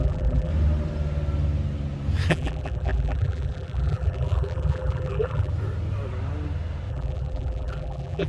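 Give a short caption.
A motorcycle going by on the road.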